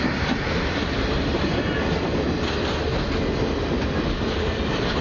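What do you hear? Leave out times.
Railway passenger coaches rolling past: a steady rumble of steel wheels on the rails with occasional faint clicks.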